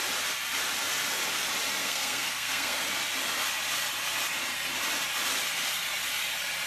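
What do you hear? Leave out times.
Water spray from a pressure-washer wand hissing against a canvas awning, over the steady running of the pressure washer's Honda GX390 single-cylinder engine.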